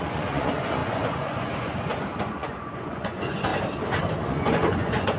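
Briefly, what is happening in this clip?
Passenger train moving past along a station platform: a steady rumble with its wheels clattering over the rail joints.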